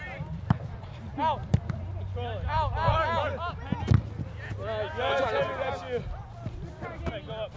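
Soccer ball being struck, sharp thumps about a half, one and a half and four seconds in, the last the loudest, with players shouting across the field.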